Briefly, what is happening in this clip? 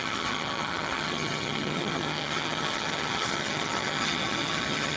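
Airbus A320neo taxiing: its Pratt & Whitney geared turbofan jet engines running at taxi power, a steady rush with a whine on top.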